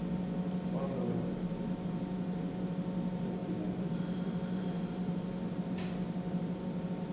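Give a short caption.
A steady low hum with a few fainter, higher steady tones above it, unchanging throughout.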